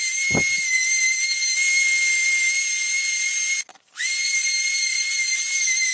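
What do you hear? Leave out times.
DeWalt random orbit sander running steadily with a high, even whine as it sands the old wooden saw table.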